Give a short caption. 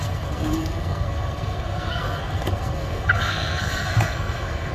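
Cardboard box and plastic packaging of a Sony ZV-1 camera being opened and handled: scattered light clicks and crinkles over a steady low hum.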